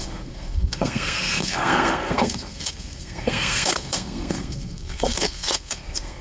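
Bricklaying trowel working mortar: scooping it from a plastic tub and spreading it into the joint of a stone wall, soft scrapes of mortar with a scatter of sharp clicks and taps of the blade.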